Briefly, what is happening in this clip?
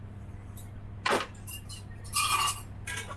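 Kitchen clatter.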